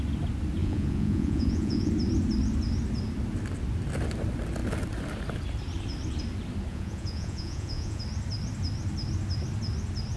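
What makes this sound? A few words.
songbird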